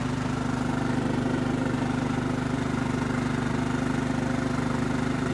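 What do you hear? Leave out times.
Craftsman riding lawn mower engine running steadily at an even speed.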